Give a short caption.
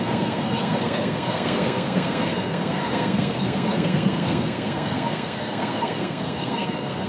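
Double-stack container well cars of a freight train rolling past, their steel wheels making a steady rumble on the rails. A faint thin wheel squeal and scattered light clicks run through it.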